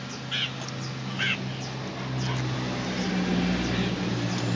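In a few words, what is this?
motor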